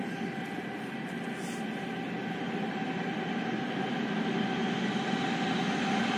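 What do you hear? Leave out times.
2M62M twin-section diesel locomotive hauling a freight train, its engines running with a steady tone and growing steadily louder as it approaches.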